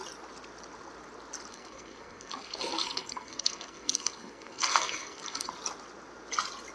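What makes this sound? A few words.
fish splashing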